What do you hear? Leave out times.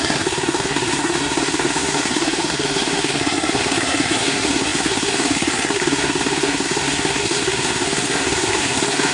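A single-cylinder Dongfeng diesel engine runs steadily, belt-driving a circular saw that rips a long timber lengthwise.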